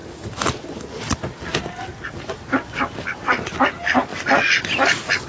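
Birds calling in short, scattered calls, mixed with light clicks and rustles of dry straw being handled on a wooden board.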